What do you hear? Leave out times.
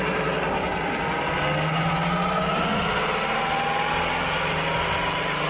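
Rebuilt Velvet Drive 5000 marine transmission being bench-run on a test stand, with a steady mechanical hum and whine whose pitch drifts slightly, while transmission fluid circulates through the rig's filter and pressure gauge.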